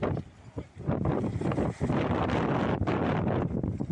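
Wind buffeting a phone's microphone outdoors, loud and rumbling. It comes in choppy gusts at first, then turns into a steady rush from about a second in.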